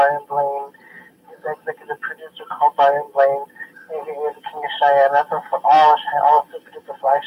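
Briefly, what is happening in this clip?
A man's voice from an old home recording of his rhymes, played back through a small stereo speaker, sounding thin like a radio, with no beat under it.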